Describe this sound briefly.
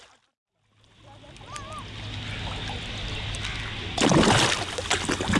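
Lake water splashing and sloshing.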